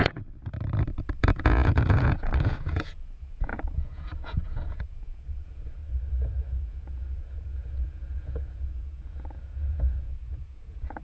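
Muffled low rumble of river water moving against a GoPro's waterproof housing set at the waterline. In the first three seconds there is loud splashing and knocking as the camera is handled and put in place, then a steady rumble with a few faint clicks.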